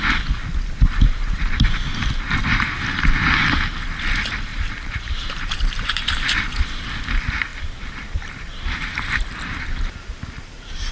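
Hooked spotted seatrout thrashing and splashing at the water's surface in repeated bursts, with a couple of low knocks about a second and one and a half seconds in; the splashing dies down near the end.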